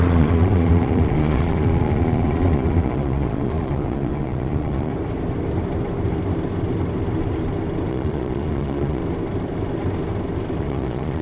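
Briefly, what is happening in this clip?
Hino M10U diesel engine of a 1994 Hino Blue Ribbon city bus, heard from inside the passenger cabin while the bus drives.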